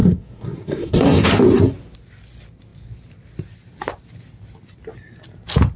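Packing materials and comic books being handled: a sharp tap, a second of rustling, then a few light knocks and a thud near the end as a stack of comics is set down on a foam packing sheet.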